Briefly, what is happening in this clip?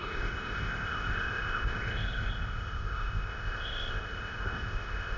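Motor scooter riding along a town street: its small engine runs steadily with a slightly wavering whine, under a low rumble of wind on the bike-mounted microphone.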